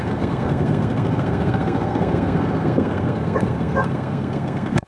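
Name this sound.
shotgun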